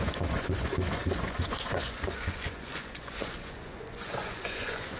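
Raw lamb legs being handled in a plastic tub and cut free of cling film with a knife: a run of small taps and plastic rustles, busiest over the first two seconds, then sparser.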